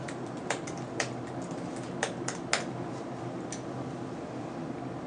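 A handful of sharp, irregular clicks from operating a computer, over a steady low room hum.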